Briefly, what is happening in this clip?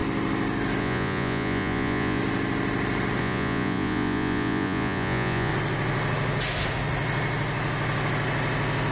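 Steady drone of a ship's engine room, from running auxiliary machinery such as the generators and pumps, while the main engine stands stopped with its crankcase open. The hum holds a few steady tones that shift slightly now and then.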